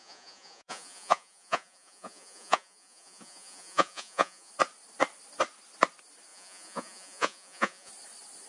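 About a dozen sharp strikes of a tool on wood, coming in uneven groups, over the steady high chirring of crickets.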